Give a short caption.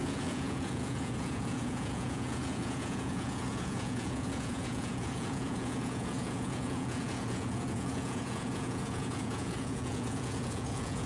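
427-powered 1970 Chevy Nova drag car's V8 idling steadily and loud.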